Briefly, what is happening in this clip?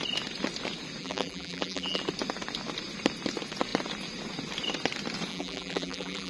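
Sausages frying in hot oil in a small camping pan, a steady sizzle with frequent small pops and crackles.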